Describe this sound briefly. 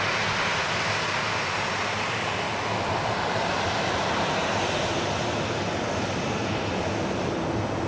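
A Transavia Boeing 737's twin jet engines running at taxi power, a steady rushing whine. It fades gradually as the airliner turns and moves away.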